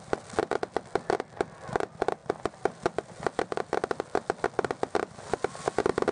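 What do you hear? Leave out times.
Aerial fireworks bursting in rapid succession.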